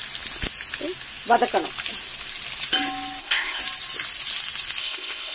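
Cut potato, drumstick and brinjal sizzling in hot oil in a stainless steel kadai while a steel ladle stirs them, with a sharp clink of ladle on pan under half a second in. The vegetables are being sautéed with onions.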